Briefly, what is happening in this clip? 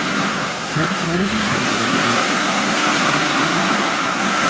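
Mercedes-Benz G-Class off-road truck's engine revving up and down again and again as it pushes through deep muddy water, with the water churning and splashing steadily.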